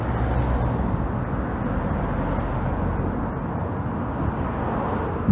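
Street traffic noise: a city bus's engine running as it passes close by, then steady road noise. A loud low thump near the end.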